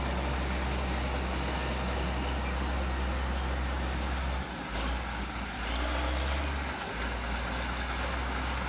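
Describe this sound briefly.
Heavy diesel engine of road-building machinery running steadily.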